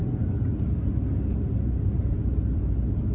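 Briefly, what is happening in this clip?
Cabin noise of a Boeing 737-800 rolling out after touchdown, spoilers raised: a loud, deep rumble of its CFM56 engines, airflow and runway that eases slowly as the aircraft slows.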